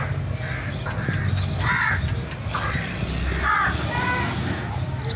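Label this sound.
crow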